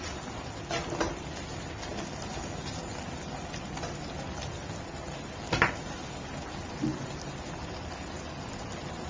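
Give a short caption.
Shrimp simmering in sauce in a frying pan.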